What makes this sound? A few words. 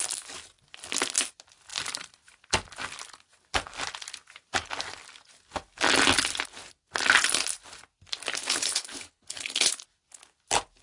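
slime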